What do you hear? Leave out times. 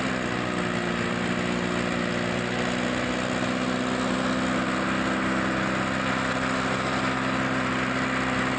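Antique farm tractor engine idling steadily under a hitched stone-boat sled.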